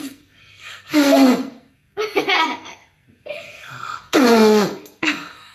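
Laughter in three short bursts with pauses between them, the loudest about four and a half seconds in.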